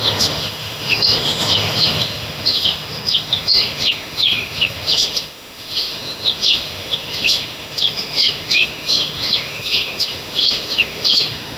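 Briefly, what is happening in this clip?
Small birds chirping faintly in quick, irregular runs of short, high calls.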